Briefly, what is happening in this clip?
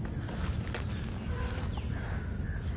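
Outdoor ambience.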